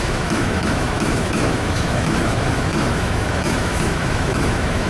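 Light, fairly regular clicking, about three clicks a second.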